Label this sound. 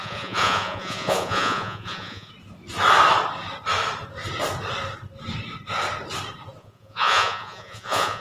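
breathing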